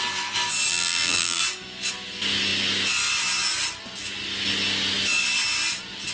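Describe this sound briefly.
Table saw running and cutting through a board: a loud, hissy cutting noise over the motor's steady hum, in several stretches broken by short dips.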